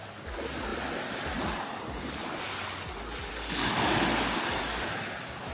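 Small sea waves washing in and out over a pebble beach in gentle surges, the biggest wash about three and a half seconds in, with wind rumbling on the microphone.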